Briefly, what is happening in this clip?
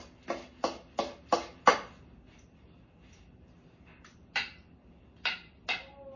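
A utensil scraping and knocking against a mixing bowl as cornbread batter is scraped out into a baking pan.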